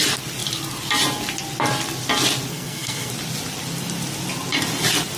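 A spatula stirring and scraping a thick chilli sambal with fried potatoes, anchovies and petai beans around a wok, in about six irregular strokes over a low sizzle.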